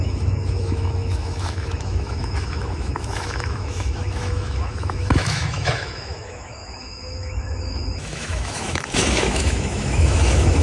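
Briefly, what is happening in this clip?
Insects chirping steadily in the background while footsteps rustle through tall grass. A single sharp knock.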